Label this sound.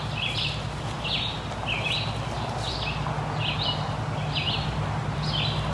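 bird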